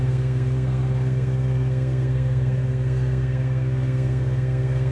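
Boat engine running steadily under load while towing a small barge, a loud, even low hum that holds one pitch throughout.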